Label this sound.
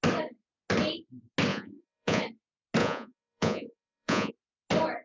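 ball slap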